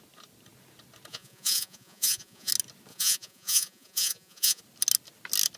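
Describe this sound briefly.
Hand socket ratchet clicking as it runs down the alternator's mounting bolts.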